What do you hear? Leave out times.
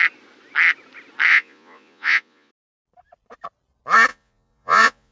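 Duck quacking in three separate series. First comes a quick burst of about six loud, harsh quacks.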